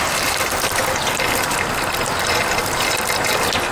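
Liquid trickling steadily from the end of a hose onto grass: water being pumped out of the bottom of a diesel fuel filter bowl, a sign of water in the fuel.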